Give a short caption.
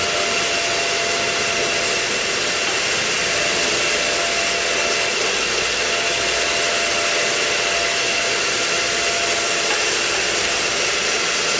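Electric motor and hydraulic pump of a hydraulic cocoa butter press running steadily: a constant whirring hiss with a few steady whining tones.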